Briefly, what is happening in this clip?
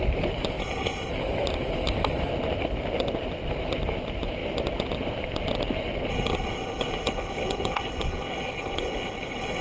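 Mountain bike rolling down a rocky dirt singletrack: a low rumble of tyres over the ground, broken by many sharp clacks and knocks as the bike jolts over rocks.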